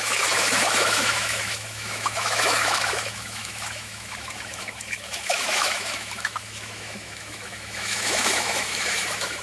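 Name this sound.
waves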